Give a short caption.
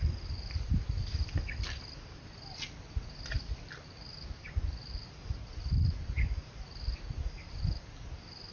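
Insects chirring.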